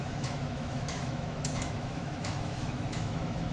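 Metal spatula stirring a thick fish and potato curry in a wide metal kadai, knocking and scraping against the pan in irregular light clicks about one or two a second, over a steady low hum.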